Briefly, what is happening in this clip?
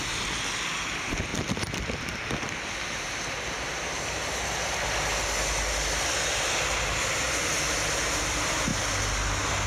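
Road traffic: motor vehicles, lorries among them, passing on a wet road, with a steady low engine rumble under tyre noise.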